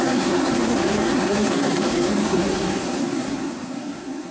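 Steady hum and whir of a powered-up CNC horizontal machining center, with one constant low tone and a faint click just after the start, fading out over the last two seconds.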